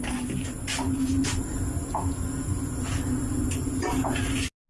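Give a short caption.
A metal ladle knocking, clinking and scraping against a metal cooking pot as it is stirred, in many short, irregular knocks.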